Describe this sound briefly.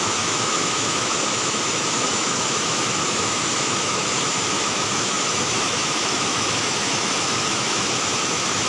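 River water rushing steadily over a low rocky cascade, an even, unbroken noise, with a faint steady high whine over it.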